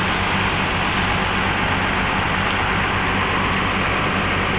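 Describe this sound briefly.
Steady rain falling, a constant hissing wash, with a steady low motor hum under it that does not change.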